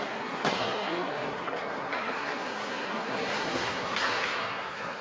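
Ice hockey play in a rink: a steady wash of rink noise and skates on the ice, with two sharp knocks from sticks and puck, one under a second in and one about four seconds in.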